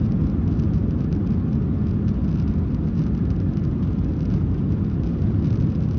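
Cabin noise of a Boeing 737-800 rolling out on the runway after landing: a loud, steady low rumble from its CFM56-7B engines and the wheels on the runway, heard from inside the cabin.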